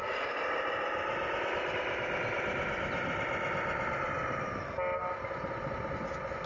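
Electric drive motors and gearboxes of RC construction models whining under load in sand, the pitch slowly falling, with a short sharp clunk about five seconds in.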